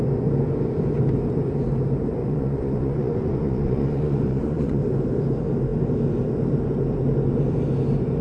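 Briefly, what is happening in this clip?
Steady cabin noise of an airliner in flight, heard from a window seat: a constant low rumble with a steady hum.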